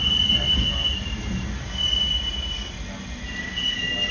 on the train through Lasko, Slovenia
sound from the train as we pull into the station